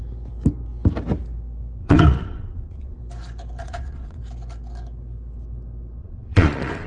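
Two loud hammer knocks on a thin steel server-rack bracket on a wooden workbench, about four and a half seconds apart, each with a short ringing tail. The blows straighten a bent flange. Lighter clicks and handling noise come between them.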